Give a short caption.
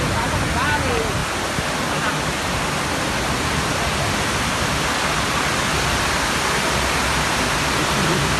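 Steady rush of water pouring down the walls of the National September 11 Memorial reflecting pool, a large man-made waterfall falling into the basin.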